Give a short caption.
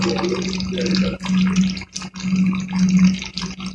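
Chicken afritada's thick tomato sauce simmering in a pot, with many small irregular bubbling pops, over a steady low hum.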